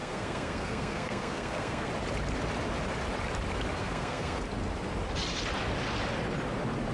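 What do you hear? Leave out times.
Thunderstorm: steady rain with thunder rolling and breaking several times.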